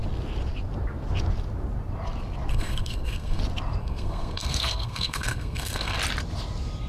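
Gloved hands handling the crushed remains of an R/C car: short bursts of rustling, crinkling and tearing as the foam insert is pulled from a tire, with small clicks of broken plastic.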